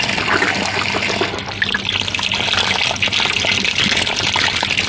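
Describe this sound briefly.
Running water trickling and splashing steadily, with scattered clicks and knocks over it and a faint low hum underneath.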